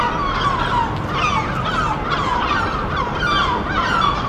Tallinn, Hobujaama - concert and birds
tallinn, hobujaama, excited birds circle over an old building where norwegian composer maja ratkje is giving a high volume concert
Tallinn, Estonia